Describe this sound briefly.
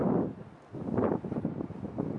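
Wind buffeting the camera microphone in irregular gusts.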